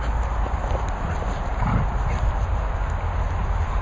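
Dogs romping together on grass: soft, uneven paw footfalls and scuffling, over a steady low rumble.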